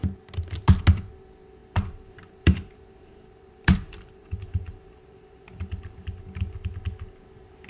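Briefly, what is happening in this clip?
Computer keyboard typing.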